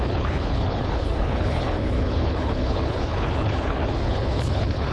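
KTM RC 200's single-cylinder engine running at riding speed, mostly buried under steady, loud wind rush on the microphone.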